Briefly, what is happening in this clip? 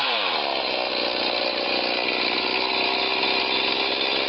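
Two-stroke chainsaw running at high revs, its pitch sinking and climbing again and again as it loads up and frees in the cut of dead pine.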